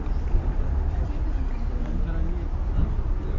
on a parking area in the late afternoon, dofferent kind of wheel traffic passing by
soundmap international: social ambiences/ listen to the people in & outdoor topographic field recordings